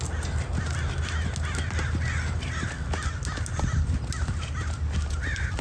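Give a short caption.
A horse's hooves thudding on soft sand footing as it is ridden at a lope, with birds calling repeatedly in the background.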